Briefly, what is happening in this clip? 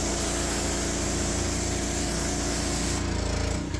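Pressure washer running: a steady motor drone under a loud hiss of spray.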